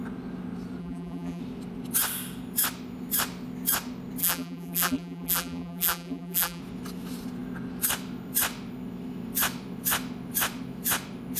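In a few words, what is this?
welding machine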